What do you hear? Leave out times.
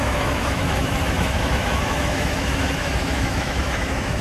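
Scania R580's 16-litre V8 diesel idling with a steady low rumble.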